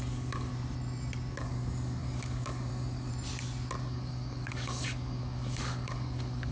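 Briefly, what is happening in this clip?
Pickleball dinking rally.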